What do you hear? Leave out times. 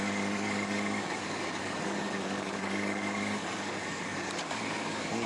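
Sport motorcycle riding at highway speed: wind rush and a steady engine note.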